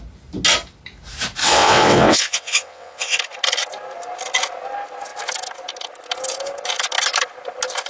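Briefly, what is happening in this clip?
Small clicks and knocks of parts and nuts being handled.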